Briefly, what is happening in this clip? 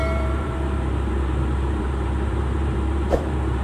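Steady low engine-like drone.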